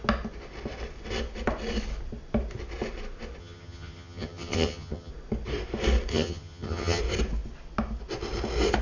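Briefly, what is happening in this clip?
Hand-pushed carving gouge slicing curled shavings out of a softwood board: a run of short, irregular cutting strokes.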